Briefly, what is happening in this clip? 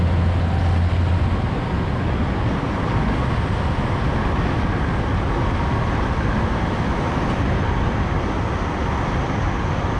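A road vehicle on the move: steady engine and road noise.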